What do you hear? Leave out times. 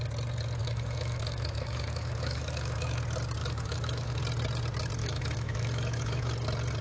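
1944 Farmall A tractor's four-cylinder engine running steadily as the tractor drives across grass, with no revving or change in pace.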